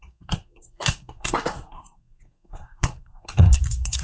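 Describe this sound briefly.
Baseball cards being handled with light clicks and taps.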